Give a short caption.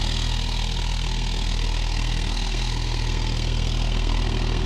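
VP44-injected 24-valve Cummins 5.9 L inline-six diesel idling steadily through a straight-pipe exhaust, having just fired on a -25° cold start.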